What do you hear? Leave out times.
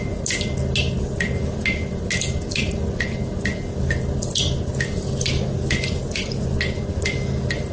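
Water dripping fast.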